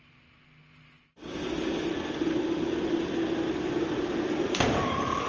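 Side-impact crash test: a loud, steady rumble with a hum starts suddenly about a second in as the moving deformable barrier trolley runs in, then one sharp crash about four and a half seconds in as it strikes the side of the 2013 Holden Commodore VF, after which the rumble fades.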